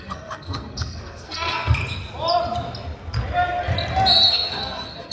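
A basketball bouncing on a hardwood gym floor, a run of dull thuds echoing in the large hall, mixed with voices from the players and the crowd.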